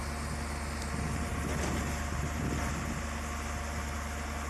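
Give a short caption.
Diesel engines of a tilt-bed tow truck and a Bobcat S175 skid-steer loader running steadily near idle while the loader is moved on the truck's tilting steel bed.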